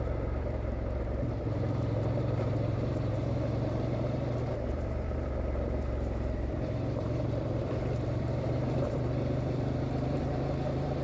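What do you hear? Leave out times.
2023 Honda Transalp XL750's parallel-twin engine running at a steady cruise, its note shifting slightly a few times with small throttle changes, over steady tyre noise on gravel.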